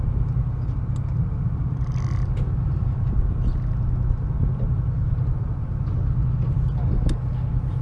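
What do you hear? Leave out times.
Boat engine running at a steady idle, a constant low drone, with scattered light clicks and creaks.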